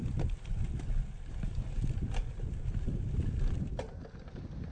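Wind buffeting the microphone and the rough rumble of a cyclocross bike riding over a bumpy dirt track, with a few sharp clicks from the bike jolting over bumps.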